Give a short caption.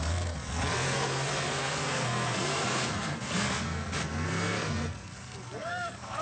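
Monster truck engines running and revving, rising and falling in pitch, with long stretches of loud full-throttle noise.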